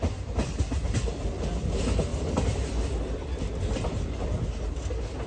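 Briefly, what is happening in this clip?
Passenger express train running along the track, heard from an open coach doorway: the coaches rumble and the wheels clatter over the rail joints.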